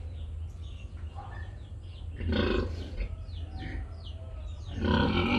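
Pig grunting in a pen, two grunts about three seconds apart, over a low steady hum, with faint short high chirps in between.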